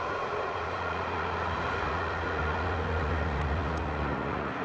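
Diesel-hauled passenger train passing, with the steady rumble of carriages on the rails. Under it runs the locomotive's low engine hum, which drops away about four seconds in as the train draws off.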